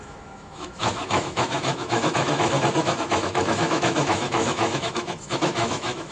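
Japanese pull saw cutting a clamped wooden block for a tenon, with fast, even rasping strokes that start about a second in. The saw cuts on the pull stroke.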